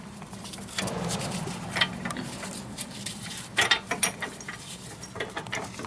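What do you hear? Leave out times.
Irregular metallic clicks and taps as a washer and the new Inconel trailing arm bolt are handled and worked into place between the bushing and the trailing arm.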